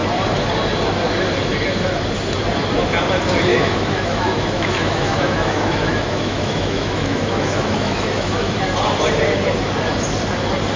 Terminal, Perth Airport WA, Australia - Cafe Ambience, Arrivals, Terminal 4, Perth Airport, Western Australia.
Sitting at a café between Qantas bag check-in and arrivals, having a scotch. Terminal 4 handles most domestic flight arrivals.